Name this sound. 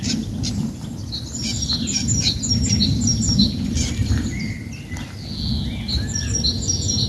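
songbird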